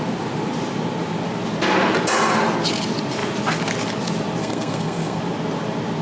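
Paper page of a spiral-bound notebook being handled and turned: two quick rustles about one and a half seconds in, then a few faint ticks, over a steady low hum.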